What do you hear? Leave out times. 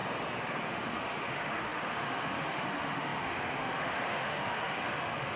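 Boeing 737-800's CFM56 jet engines running at low thrust as the airliner turns around on the runway and taxis back, a steady rushing jet noise that slowly grows louder.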